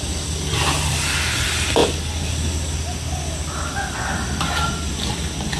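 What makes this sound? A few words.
spatula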